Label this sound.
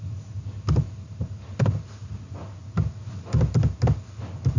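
computer keyboard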